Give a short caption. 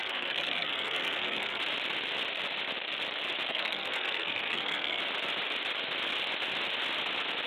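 Strings of firecrackers going off in one continuous rapid crackle that never lets up.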